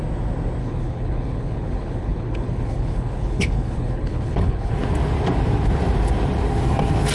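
Car idling, heard from inside the cabin: a steady low rumble, with a few light clicks and one sharper knock about four and a half seconds in.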